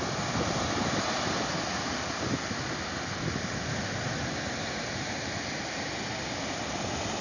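Small waves breaking and washing up a sandy beach, a steady surf noise, with wind buffeting the microphone.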